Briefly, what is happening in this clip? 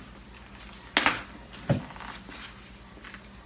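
A large canvas-and-leather Coach Field Tote being handled: faint rustling.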